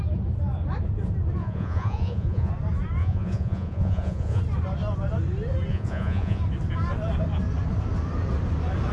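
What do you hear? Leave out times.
Steady low rumble of the Brienz Rothorn Bahn rack-railway train in motion, heard from inside a passenger carriage, with passengers' voices chattering over it.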